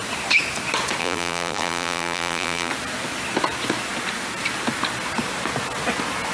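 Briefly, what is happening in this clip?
Tennis balls struck by rackets and bouncing on a hard court.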